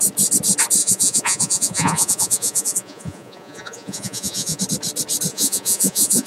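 Felt-tip marker scribbling rapidly back and forth on paper while colouring in, about eight strokes a second, with a pause of about a second midway before the strokes resume.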